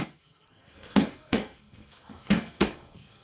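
Boxing gloves striking focus mitts: three quick two-punch combinations, each a pair of sharp smacks about a third of a second apart, landing roughly every second and a third.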